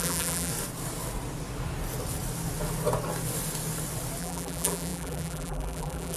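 Masala-coated chicken legs sizzling faintly on a wire grill rack over a gas stove flame. A scrape and clatter of the metal fork on the rack as the pieces are turned just after the start, and a couple of light clicks later.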